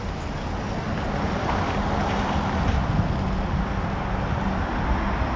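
Wind buffeting the microphone in uneven low rumbles over a steady hum of road traffic.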